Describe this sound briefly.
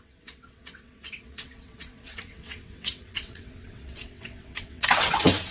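Light splashes and taps of water as a cat paws at water in a plastic bucket, over a steady low hum.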